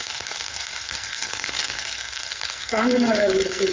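Sliced shallots and garlic cloves frying in oil in an aluminium kadai: a steady sizzle with many small pops and crackles. A person's voice is heard briefly near the end.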